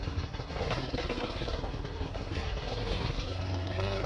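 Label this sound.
tractor engine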